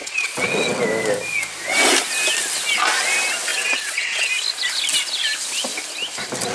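Birds chirping and whistling throughout, with soft rustling and low scuffing from a young elephant rolling and pushing herself up in the mud on a termite mound. The loudest sound is a short rush of noise about one and a half seconds in.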